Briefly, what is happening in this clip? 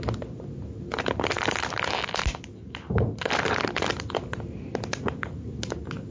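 Clear plastic packaging bag crinkling in bursts as squishy toys are handled and squeezed through it.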